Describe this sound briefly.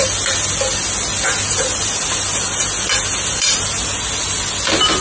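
Spinach and potatoes sizzling in a hot frying pan, a steady hiss as the water from the freshly added spinach cooks off. A spatula stirs and knocks against the pan.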